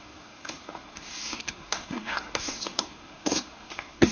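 Hands handling Pokémon trading cards: short papery swishes of card against card and light taps, the loudest swish near the end.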